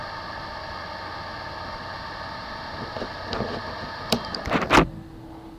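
Steady mechanical whirring from a small machine. About three and a half to four and a half seconds in come a few sharp clicks and knocks, the last one loud. After that the whir stops and a single steady low hum is left.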